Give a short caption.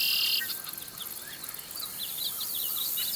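Birds chirping and trilling over a steady high insect hiss: forest ambience.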